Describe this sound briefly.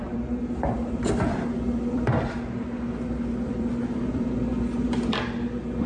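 Dishes being moved about on a countertop: a handful of knocks and clinks as a glass bowl and a foil-lined metal baking pan are picked up and set down.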